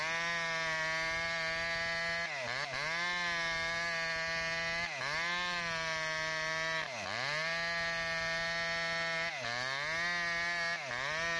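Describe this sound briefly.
Maestro mini chainsaw running at high revs while cutting through a tree trunk.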